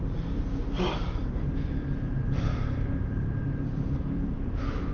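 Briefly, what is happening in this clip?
A person breathing in short, sharp gasps, five of them spread unevenly across the stretch, over a steady low drone.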